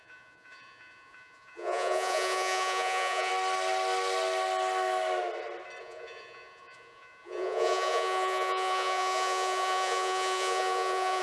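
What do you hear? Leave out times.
Steam locomotive's whistle sounding the grade-crossing signal: two long blasts, a short one.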